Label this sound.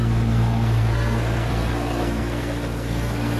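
excavator engine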